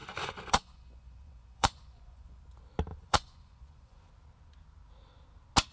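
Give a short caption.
Airsoft guns firing single shots: about six sharp cracks at irregular intervals, the first two joined by a short noisy burst.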